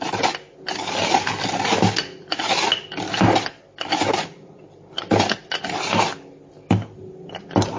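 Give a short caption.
Electric hand mixer with a whisk beater beating egg-and-sugar batter in a plastic bowl.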